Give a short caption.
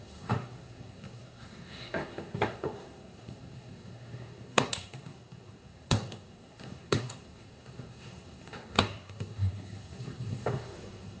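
Irregular sharp clicks and knocks, about nine in all, from pliers and a black plastic cable connector being handled and worked on, over a low steady hum.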